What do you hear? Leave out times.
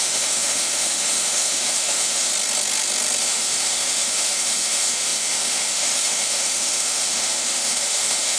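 Drillcom RD32 rock drill boring a 70 mm hole into hard granite with a button bit: a loud, steady, harsh drilling noise.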